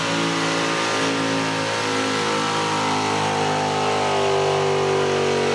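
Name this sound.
truck engine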